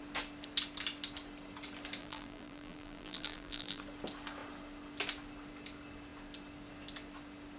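Scattered light clicks and taps of small dogs' claws on a tiled floor as puppies scamper and play, with a sharper tap about half a second in.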